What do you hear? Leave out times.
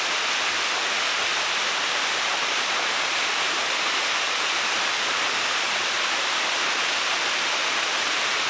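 Waterfall heard from its base: a steady rush of falling water, hissy and even, with no change in level.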